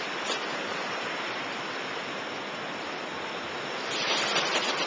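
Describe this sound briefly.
Ocean surf: waves breaking and washing in as a steady hiss.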